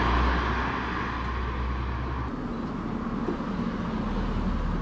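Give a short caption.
Road traffic noise: a vehicle passing.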